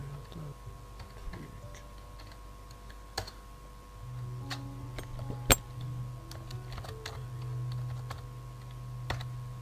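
Computer keyboard typing: scattered key clicks, with one sharper click about halfway through. A steady low hum sets in about three and a half seconds in.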